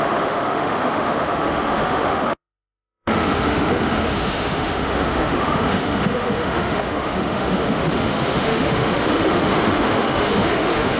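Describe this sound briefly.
Diesel multiple unit trains at a station platform: steady engine and rail noise as a unit approaches.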